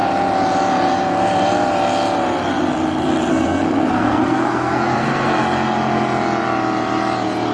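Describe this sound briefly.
Engines of several racing powerboats running flat out together, a loud unbroken drone whose pitch slides down and back up as the boats pass and round the course.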